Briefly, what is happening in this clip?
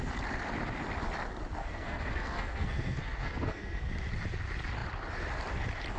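Wind buffeting a GoPro's microphone during a downhill ski run, with skis hissing and scraping over groomed snow.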